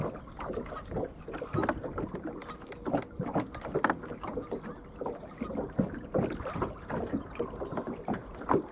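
Water lapping and slapping irregularly against the hull of a small boat as it moves across choppy lake water.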